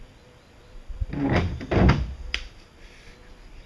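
A cluster of dull knocks and scraping, loudest about two seconds in, followed by one sharp click: a person bumping and moving against a boat's hull frame.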